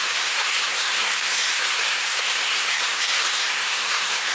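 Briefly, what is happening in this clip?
Steady rain falling, with single drops now and then ticking sharply above the even hiss.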